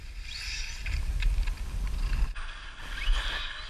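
Dual brushless electric motors of an RC car whining as it accelerates, the pitch rising and levelling off twice, over low wind rumble on the microphone. A low thump about three seconds in.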